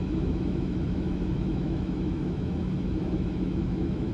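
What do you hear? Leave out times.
Passenger rail car running along the track, heard from inside.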